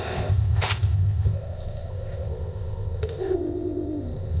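A cat meowing: a short falling cry at the start, then one long drawn-out meow that wavers and drops in pitch near the end. A steady low hum runs underneath.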